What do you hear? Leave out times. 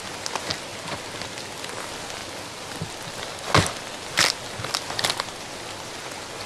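Hatchet chopping into an old dead tree stump: a few sharp chops.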